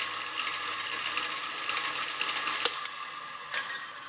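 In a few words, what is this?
drill press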